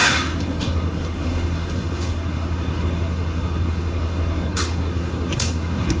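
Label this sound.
crab shell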